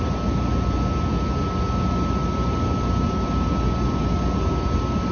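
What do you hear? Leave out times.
Steady drone of running machinery in a centrifugal chiller's plant room, with a constant high whine above it.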